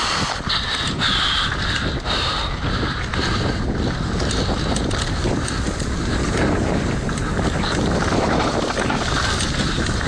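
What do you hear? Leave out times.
Wind rushing over a mountain bike rider's camera microphone, with a steady low rumble and constant short rattles and knocks from tyres and bike on a rough trail.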